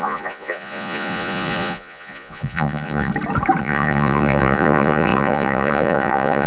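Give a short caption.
Scuba regulator breathing heard underwater.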